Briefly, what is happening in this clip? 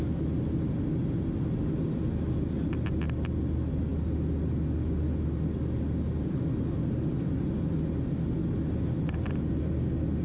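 Steady in-flight cabin noise of a Boeing 737-800 climbing, heard from a window seat over the wing. It is a constant low rumble from its CFM56-7B engines and the airflow past the fuselage.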